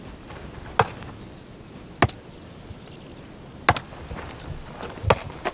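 Four sharp knocks spaced a little over a second apart, the third one doubled.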